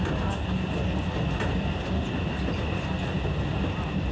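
Seibu 101-series electric train running along the track, heard from inside the driver's cab: a steady low rumble with a few sharp clicks from the wheels and rails, the first ones in the opening second or two.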